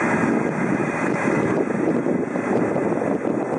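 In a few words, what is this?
electric locomotive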